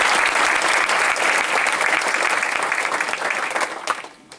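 Audience applauding, dense clapping that thins out and stops about four seconds in.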